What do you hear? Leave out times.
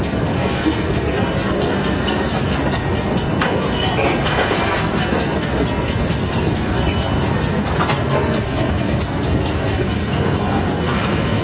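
Mixed freight cars of a CN train rolling past at close range: a steady, loud rumble of steel wheels on rail, with frequent clicks as the wheels pass over rail joints.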